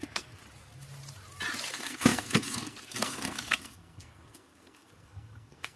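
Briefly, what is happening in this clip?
Hands handling food or material: a few light clicks.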